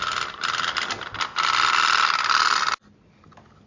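Tin pop-pop steam boat running on water, its candle-heated boiler pulsing to make a fast, steady clicking rattle. The rattle cuts off abruptly about three seconds in.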